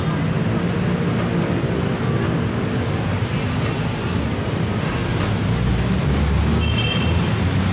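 Steady road traffic noise.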